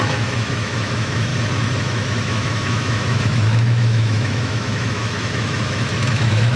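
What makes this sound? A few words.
4x4 engine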